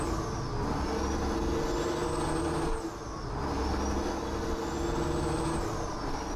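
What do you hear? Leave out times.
Detroit Diesel engine of a Freightliner semi pulling through the gears of a 13-speed manual, heard inside the cab.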